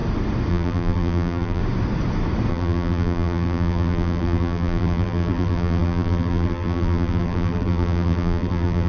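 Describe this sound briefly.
Cabin noise of a Boeing 777-300ER landing, heard by the window.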